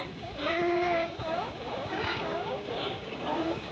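California sea lions barking: many short calls from a crowd of animals overlap throughout, the loudest a longer, held bark about a second in.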